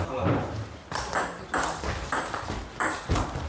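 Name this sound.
table tennis ball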